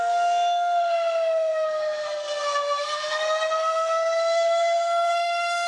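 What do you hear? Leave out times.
Federal Signal 2001-SRN rotating electromechanical outdoor warning siren sounding a steady tone.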